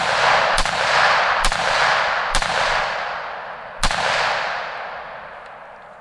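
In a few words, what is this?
rifle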